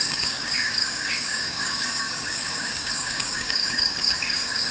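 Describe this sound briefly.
Crickets chirping steadily in a continuous high trill.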